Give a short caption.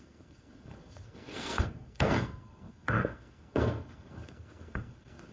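Leatherworking hand tools and leather being handled on a plastic cutting board over a wooden workbench: irregular sharp taps and knocks as tools are picked up and put down, with quiet scraping and rubbing in between.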